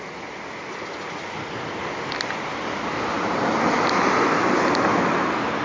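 A vehicle passing by on the road: a rush of traffic noise that builds, is loudest about four to five seconds in, and then fades. A few short sharp ticks sound over it.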